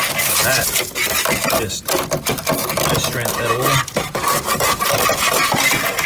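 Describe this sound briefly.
Scraping, rubbing and clattering of the rusted steel body of a Chrysler VG Valiant sedan as its door is worked open and the corroded metal is handled, in two long stretches with many sharp clicks.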